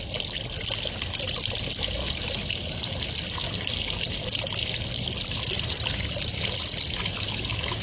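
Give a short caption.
Water pouring from a plastic pipe into a basin in a rock and spilling and trickling down the rock face of a small man-made waterfall.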